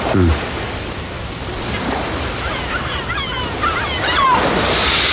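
A steady wash of surf, with several birds calling in short sliding chirps from about halfway through. A brief low vocal sound comes right at the start.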